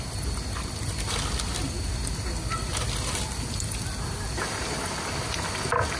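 Crumbed fish pieces shallow-frying in a pan of hot oil: a low, steady sizzle, with one sharp tap about six seconds in.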